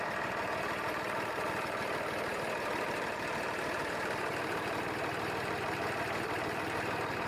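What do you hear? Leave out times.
Massey Ferguson 35 tractor engine idling steadily.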